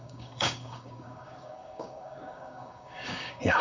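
Wall light switch flipped on in a quiet small room: one short sharp sound just over half a second in, then a faint click about two seconds in, over a faint low hum. A single spoken word comes right at the end.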